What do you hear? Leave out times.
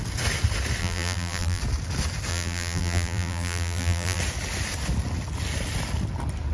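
Wind buffeting the microphone: a steady low rumble with a hiss above it.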